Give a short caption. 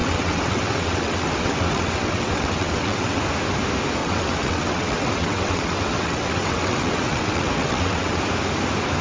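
Heavy rain falling on a tin roof: a dense, steady hiss of drops.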